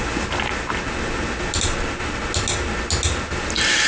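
A handful of faint clicks from a computer mouse, most of them in the second half.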